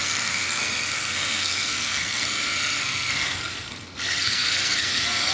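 Power drill running near the microphone, a high whine that sags and falls in pitch as the trigger is eased, cuts out briefly about four seconds in, then spins up again.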